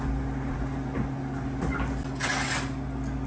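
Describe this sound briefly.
Steady low hum of a running kitchen appliance or fan.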